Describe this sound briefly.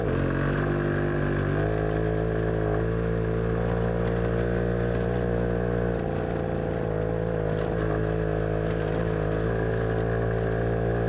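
Motorcycle engine running under way.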